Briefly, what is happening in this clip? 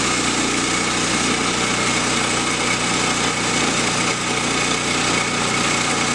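Gasoline engine of a Woodland Mills HM122 portable bandsaw mill running steadily.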